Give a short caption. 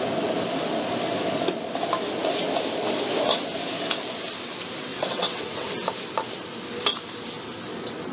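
Stir-frying in a wok: a steel ladle repeatedly scrapes and clinks against the wok over the steady sound of a high-output gas wok burner, with food frying.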